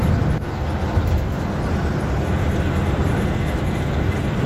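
Volvo B7R coach at highway speed, heard from inside the driver's cab: steady low drone of its rear-mounted six-cylinder diesel engine mixed with tyre and wind noise. The level dips slightly a little over half a second in, then holds steady.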